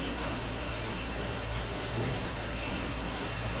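Hydraulic power pack of a 100-ton coin press running with a steady low hum, and a few faint short beeps as values are keyed into its touchscreen panel.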